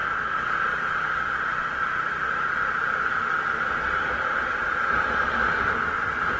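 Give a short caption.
Steady rush of wind and road noise from a moving motorbike, with its engine faintly underneath, recorded by an action camera riding along with it.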